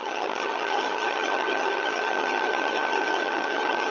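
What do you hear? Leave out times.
Single-stage rotor–stator compressor test rig running steadily at 80% of design speed while its flow is throttled back along the speed line. It makes a steady machine noise.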